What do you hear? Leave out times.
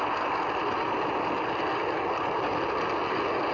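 Model train running along the track: a steady rolling rumble of the coach's wheels on the rails, heard from a camera riding on the coach.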